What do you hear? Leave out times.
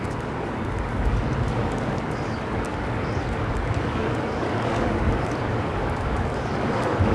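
Wind buffeting an outdoor microphone: a steady rush with gusty low rumbles. A few faint high chirps come through it now and then.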